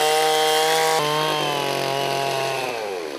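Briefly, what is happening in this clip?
Two-stroke chainsaw running at full throttle as it rips lengthwise along a log.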